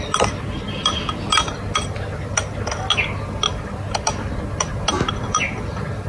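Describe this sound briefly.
Metal spoon clinking against a ceramic bowl while stirring a wet mixture of minced snail meat and green chilies.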